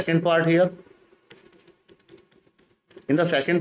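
A man talking in the first second and again from about three seconds in, with a gap between filled by faint, scattered light clicks of a stylus tapping on a pen tablet.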